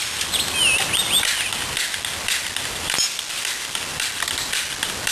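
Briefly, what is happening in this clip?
Crosman 1377 Pumpmaster Classic multi-pump pellet pistols firing at a steel spinner target.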